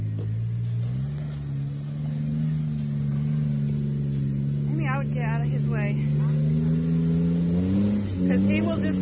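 Jeep Wrangler engine pulling steadily under load as it crawls up a rocky trail. The revs rise about a second in and climb again near the end.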